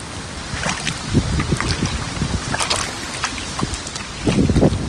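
Wet paddy mud and water being scooped and pressed onto a rice-paddy levee with a hand tool during levee plastering (aze-nuri): irregular wet sloshes and scrapes, loudest about four seconds in.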